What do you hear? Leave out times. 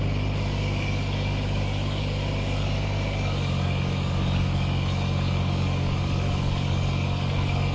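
Kubota BX25D compact tractor's three-cylinder diesel engine running at idle, its note shifting a few times.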